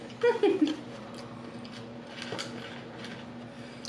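A woman's short vocal sound, falling in pitch, about half a second in. Then faint clicks and rustling of a plastic fork in a paper taco box, over a faint steady hum.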